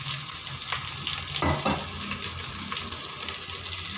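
Onion, ginger-garlic paste and mint sizzling in oil in a steel pot, a steady frying hiss with two short metal clinks a little before halfway. The sizzle grows louder near the end.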